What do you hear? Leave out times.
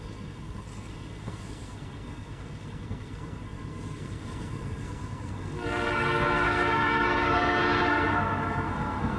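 Freight locomotive horn, sounded by the lead BNSF AC44CW, blowing the grade-crossing signal of two long blasts, a short and a long as the train approaches.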